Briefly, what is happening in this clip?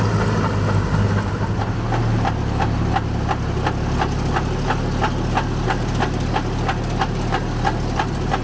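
Old Soviet ZIL truck's engine running under way.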